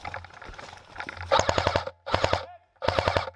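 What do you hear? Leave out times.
Airsoft gun firing in rapid full-auto bursts.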